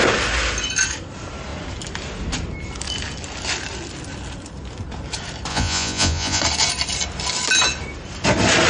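Loose granular bonsai substrate being poured and worked into a plastic basket pot, the grains rattling and clinking against each other and the plastic. There is a burst at the start, then quieter handling, and more rattling in the last few seconds with one sharp click near the end.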